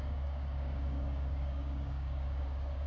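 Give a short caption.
Heavy construction-machine diesel engine running steadily with a deep, even drone.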